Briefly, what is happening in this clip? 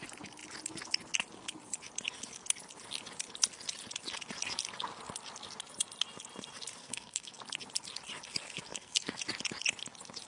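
Kitten chewing raw meat strips and licking, with many small, wet, rapid clicks of chewing and smacking.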